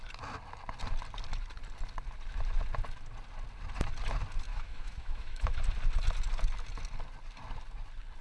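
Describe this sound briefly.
Downhill mountain bike running over a loose gravel and rock trail: a steady rumble of tyres and wind on the handlebar camera, broken by frequent knocks and rattles of the bike over stones and bumps.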